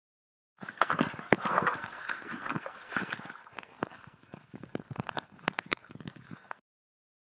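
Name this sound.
water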